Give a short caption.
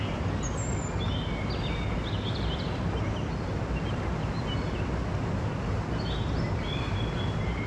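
Mountain stream rushing over rocks in a steady whitewater noise.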